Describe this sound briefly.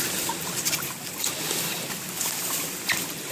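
Footsteps on dry leaf litter and twigs, with branches and rhododendron brush snapping and rustling as someone scrambles over rocks and fallen limbs.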